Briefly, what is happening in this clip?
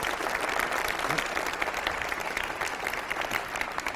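Audience applauding.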